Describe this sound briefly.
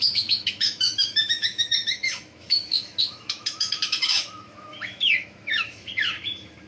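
Long-tailed shrike singing.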